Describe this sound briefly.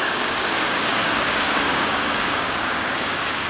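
Road traffic: a car's engine runs low under steady road noise.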